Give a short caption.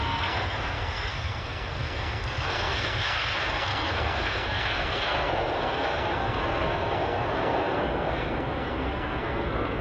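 Airbus A350's two Rolls-Royce Trent XWB turbofan engines at takeoff thrust as the jet accelerates down the runway and lifts off.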